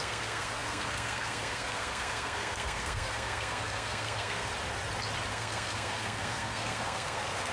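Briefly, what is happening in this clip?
Steady rain falling.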